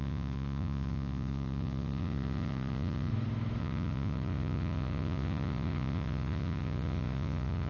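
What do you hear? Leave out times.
Motor vehicle engine running steadily.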